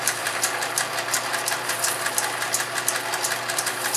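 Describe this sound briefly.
Small metal lathe running steadily, its motor and drive humming, with a sandpaper block held against a wooden dowel spinning in the chuck to taper it.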